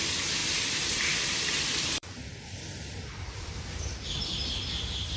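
Steady hissing background noise that stops abruptly about one and a half seconds in, giving way to quieter room tone with a faint, steady high-pitched whine from about three and a half seconds in.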